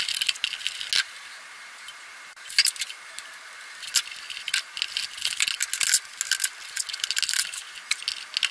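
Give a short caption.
Scattered light clicks, rustles and small rattles of hands handling a telephone cord and its metal spade-lug terminals while wiring it into an opened rotary-dial phone.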